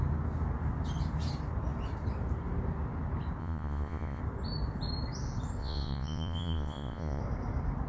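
A small bird chirping a run of short high notes from about four and a half seconds in, over a steady low outdoor rumble.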